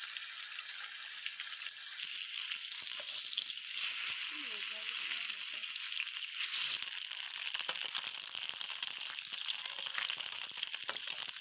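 Brinjal halves and turmeric-coated vegetable slices sizzling in hot oil in a frying pan, a steady hiss full of fine crackles. About six and a half seconds in, the sizzle changes to turmeric-coated cubes frying as a spatula stirs them, with small clicks and scrapes.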